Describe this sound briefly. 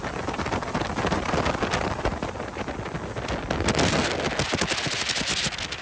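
Wind buffeting the microphone over the steady drone of a boat running fast on four Suzuki outboard motors, with its wake hissing.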